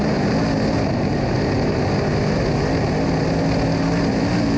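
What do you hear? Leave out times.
Dirt late model race car's V8 engine at racing speed, heard from inside the cockpit. The note climbs down the straights and drops off into the turns, several times over.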